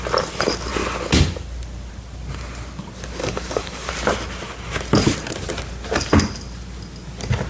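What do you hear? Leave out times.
A cat intoxicated on silver vine rolling and rubbing against a cardboard scratcher box: a string of knocks, bumps and rustles at uneven intervals.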